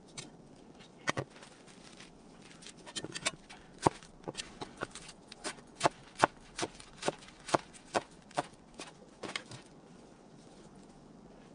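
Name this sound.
knocks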